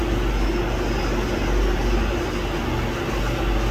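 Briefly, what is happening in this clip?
NYC subway track geometry car (TGC4) running on the rails: a continuous rumble of wheels and motors with a steady hum.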